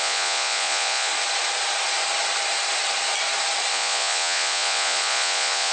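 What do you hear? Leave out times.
Portable band saw running steadily with its blade cutting a small hand-held part: a loud, even rasping hiss with a steady whine underneath.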